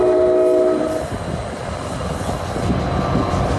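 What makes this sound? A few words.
train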